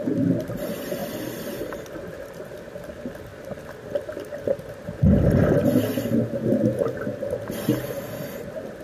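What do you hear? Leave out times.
Scuba diver breathing through a regulator underwater.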